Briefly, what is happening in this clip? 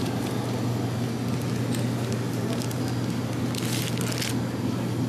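Plastic pastry wrapping crinkling as a wrapped pie is handled.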